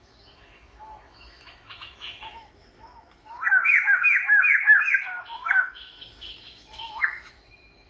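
A bird singing outdoors: scattered faint chirps, then about halfway through a loud run of six or seven quick whistled notes, each falling in pitch, about three a second for two seconds, and one more sharp note shortly after.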